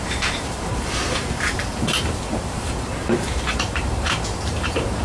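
Scattered light clicks and taps, about seven spread irregularly, as hands fit screws into a white sheet-metal wall bracket against the wall.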